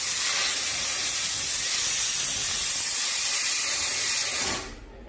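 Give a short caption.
Jewellery steam cleaner at full pressure, its nozzle blasting hissing steam onto a ring in five blasts with short pauses between them.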